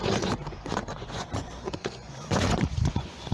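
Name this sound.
clothing rustle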